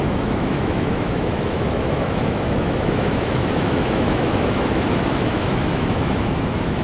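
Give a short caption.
Stormy ocean with heavy waves and high wind: a steady, deep rushing noise that swells slightly now and then, with no single wave breaks standing out.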